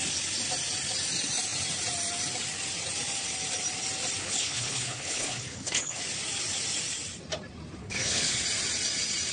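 Ratchet wrench clicking rapidly and continuously as it runs nuts down on the bolts of a steel truck-chassis bracket, with two brief pauses, about five and a half and about seven and a half seconds in.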